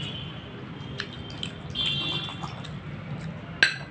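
A glass bowl set down on a ceramic plate with one sharp clink near the end, after a few small clicks of glassware and dishes being handled.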